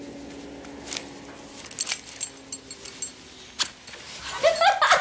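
Light metallic jingling and clicks, like keys or small metal things being handled, over a low steady hum. From about four seconds in, a dog whines in loud, high, wavering cries.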